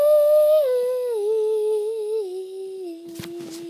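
A young girl humming one long wordless note that steps down in pitch several times, from high to low, and fades a little toward the end. A few sharp clicks come near the end.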